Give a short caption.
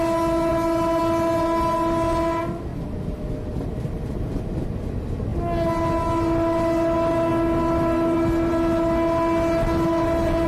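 Horn of the train's WAP-7 electric locomotive, heard from a coach behind it, sounding two long steady blasts.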